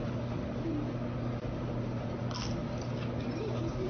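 A tortilla chip topped with chopped pickle relish crunching as it is bitten, with one sharp crunch about two and a half seconds in and a few fainter chewing crunches after. A steady low hum runs underneath.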